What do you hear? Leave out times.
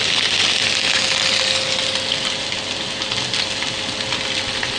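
A faint, steady crackling hiss like food sizzling, over a faint steady hum.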